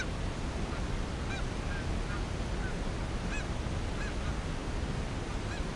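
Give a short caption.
Canada geese honking in the distance: a dozen or so short single honks at irregular intervals, faint over a steady low wind rumble.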